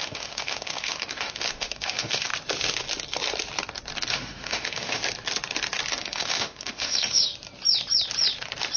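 Clear plastic bag crinkling and crackling as hands handle it and open it. In the last couple of seconds there is a run of quick, high chirps that fall in pitch.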